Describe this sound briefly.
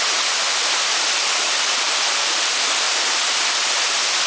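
Waterfall pouring steadily into its plunge pool, a constant rushing hiss.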